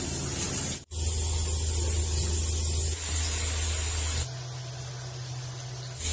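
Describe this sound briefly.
Steady hiss of running water.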